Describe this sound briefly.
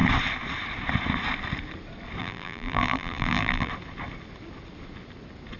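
Muffled bumps and rubbing from a camera strapped to a dog as it steps down carpeted stairs.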